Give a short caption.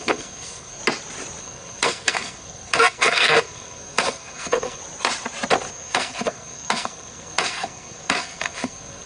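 Axe chopping wood.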